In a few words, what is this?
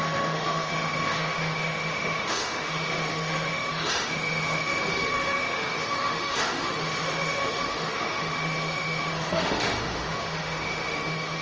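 arc welding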